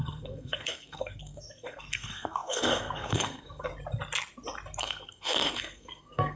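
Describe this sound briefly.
Chewing a mouthful of rice and curry with wet mouth smacks and many small irregular clicks, along with soft squishing as rice is mixed by hand on the plate.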